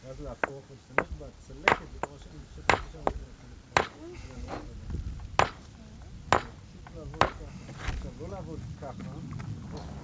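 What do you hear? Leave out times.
Hard hammerstone striking a large flint nodule, knocking off large flakes.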